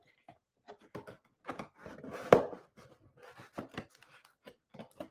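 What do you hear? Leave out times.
Cardboard trading-card box being torn open and unpacked by hand.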